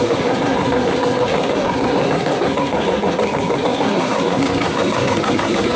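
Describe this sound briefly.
A narrowboat's air-cooled Lister diesel engine running steadily under way, with a fast, even beat.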